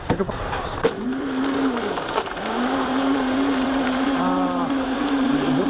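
A few clicks and knocks, then a heavy-duty electric blender motor spins up about a second in, cuts out briefly, and restarts, running at a steady speed as it blends lollipops and water into juice.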